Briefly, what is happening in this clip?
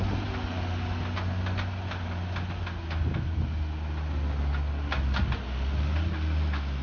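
John Deere skid steer loader's diesel engine running hard, its revs rising and falling as it drives and lifts hay bale bundles.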